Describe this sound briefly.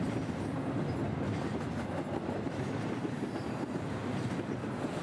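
Norfolk Southern intermodal freight cars, carrying trailers and double-stack containers, rolling past close by. Their steel wheels on the rail make a steady, loud rolling noise, with faint clicks scattered through it.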